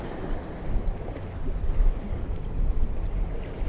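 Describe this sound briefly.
Wind buffeting the microphone over waves washing against the jetty rocks.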